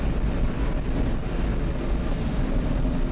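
Loud, steady low rumble with a hiss over it: continuous background noise with no speech.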